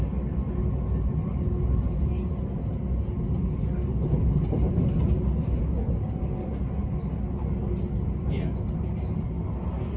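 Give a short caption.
Inside the passenger coach of a British Rail Class 387 Electrostar electric multiple unit running at speed: a steady low rumble from the wheels on the rails, with a faint steady hum over it.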